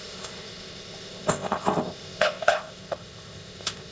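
A steady electrical hum runs throughout. Over it come a handful of short clicks and knocks, from a wrench being handled against the chainsaw's plastic housing, starting about one and a half seconds in.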